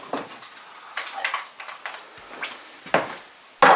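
Scattered knocks and rustles of a person moving about and handling things on a wooden plank floor, with one sharp knock near the end, the loudest sound.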